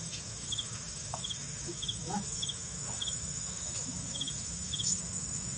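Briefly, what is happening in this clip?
Insects calling.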